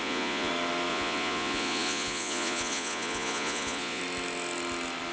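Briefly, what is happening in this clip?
Table saw switched on.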